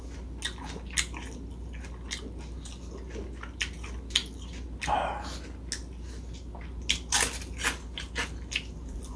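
Close-up crunching and chewing of Nongshim Saewookkang Black shrimp crackers: a run of short, crisp crunches while a mouthful is bitten and chewed.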